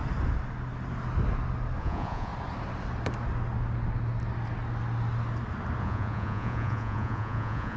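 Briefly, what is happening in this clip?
Steady hum of an Old Town ePDL kayak's electric pedal-drive motor running, over a constant rush of water along the hull.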